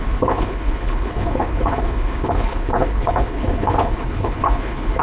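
Marker pen writing on a whiteboard: a run of short, irregular strokes as the letters go down.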